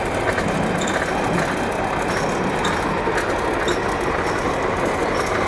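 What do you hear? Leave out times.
London Underground Northern line train running through a tunnel, heard from inside the carriage: a steady rumble and roar of wheels on rail that does not let up.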